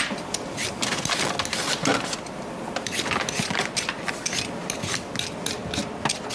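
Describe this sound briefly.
Hand-held vegetable peeler scraping the skin off raw potatoes: a run of short, irregular scraping strokes, with light kitchen clatter.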